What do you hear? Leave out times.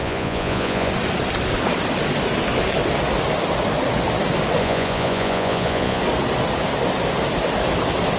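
Mountain stream rushing over boulders and small cascades, a steady rush of water.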